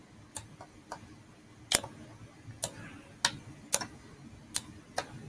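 About ten short, sharp computer clicks at irregular intervals, the clicks of a pointer button as on-screen sliders are clicked and dragged.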